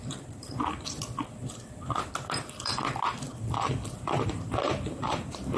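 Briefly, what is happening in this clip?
Close-miked biting and chewing of a crunchy white food.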